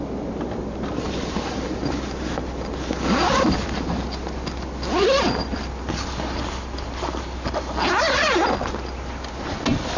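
Zipper on a rooftop tent's fabric door being drawn in several separate strokes, with fabric rustling, then a sharp knock near the end.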